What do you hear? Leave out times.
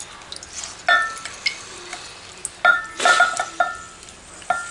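Hand-held lemon press squeezing a lemon half over a glass measuring cup.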